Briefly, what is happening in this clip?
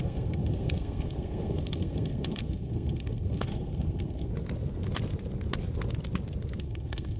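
Wood fire crackling: a steady low rush of burning flames with frequent sharp snaps and pops.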